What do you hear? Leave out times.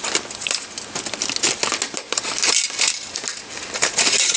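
Anti-static plastic parts bag being crinkled and torn open, with a run of crackling and small sharp clicks as it is handled.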